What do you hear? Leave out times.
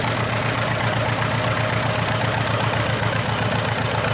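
John Deere Model D's two-cylinder engine chugging steadily as the tractor drags a weight sled on a pulling track.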